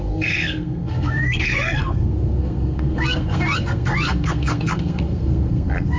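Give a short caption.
A group of pet ringneck and Alexandrine parakeets calling: short, sharply gliding squawks and chirps in quick bunches, with short clicks among them, over a steady low hum.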